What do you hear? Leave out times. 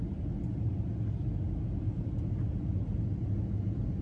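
Steady low rumble inside a Boeing 737-900ER's passenger cabin in flight: engine and airflow noise.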